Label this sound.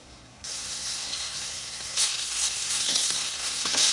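frying food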